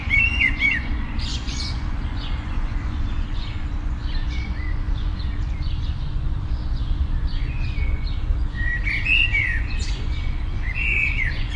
Alt-Treptow, Berlin, Germany - under tree crown
under tree crown ambiance with rain drops, leaves, birds, traffic ...
Deutschland, European Union, 26 May, 15:13